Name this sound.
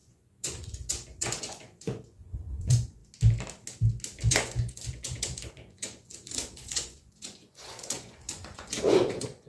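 cat claws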